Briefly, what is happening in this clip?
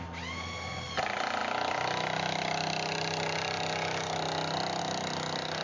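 Power drill.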